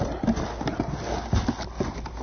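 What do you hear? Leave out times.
Cardboard box being cut open with a box cutter and handled.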